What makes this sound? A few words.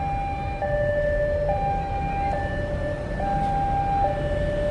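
level crossing alarm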